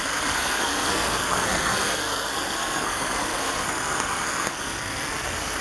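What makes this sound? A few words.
road traffic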